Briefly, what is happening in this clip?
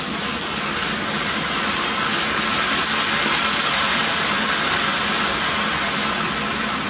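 Sukiyaki sizzling in a cast iron pot as warishita made from homemade mentsuyu is poured in over the beef and vegetables.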